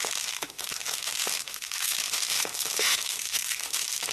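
Thin clear plastic bags crinkling and rustling as they are handled and pulled open by hand, with irregular crackles throughout.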